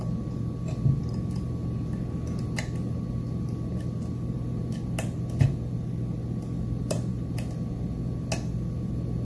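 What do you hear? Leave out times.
Small metallic clicks of a dimple pick working the pin stacks of a Mul-T-Lock Interactive+ dimple lock cylinder under tension.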